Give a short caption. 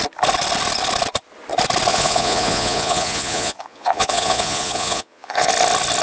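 Hand hacksaw cutting through a metal rod clamped in a bench vice: a steady rasping with a ringing note, stopping briefly several times.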